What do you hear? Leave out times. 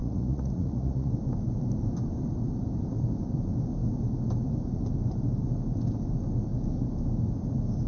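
Steady low rumble of a jet airliner's cabin in descent: engine and airflow noise heard from a window seat, with a thin high whine above it.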